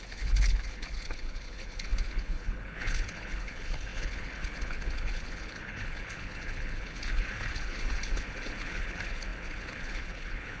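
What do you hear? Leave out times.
Mountain bike ridden fast downhill over grass and a leaf-covered dirt trail: tyre noise on the ground, with rattles and clicks from the bike and wind rumbling on the microphone.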